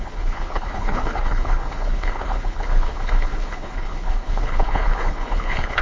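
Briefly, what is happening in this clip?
Bicycle tyres rolling over a gravel dirt track: a continuous crackle of small stones and rattles over a low rumble.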